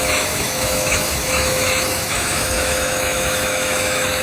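STARQ ST-25 2100-watt electric pressure washer running with a steady hiss and motor whine. It is spraying water and foam at high pressure through its supplied foam attachment.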